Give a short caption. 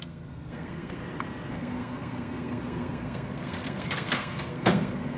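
Fortune Laser FL-C200 200 W pulsed laser cleaner being powered up and readied: a steady hum from the machine.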